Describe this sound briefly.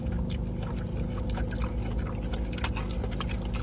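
People eating Mexican street corn from foam cups: soft chewing and faint clicks and scrapes of plastic spoons against the cups.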